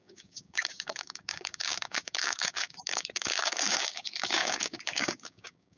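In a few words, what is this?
card pack wrapper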